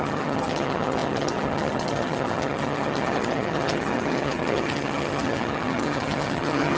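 Fire burning inside a steel barge's hull: a steady rushing noise with frequent sharp crackles and pops, over a steady low hum.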